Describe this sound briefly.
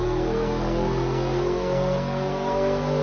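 393-cubic-inch Ford Cleveland V8 on an engine dyno running a wide-open-throttle power sweep on LPG liquid injection blended with petrol, its loud engine note climbing steadily in pitch as the revs rise.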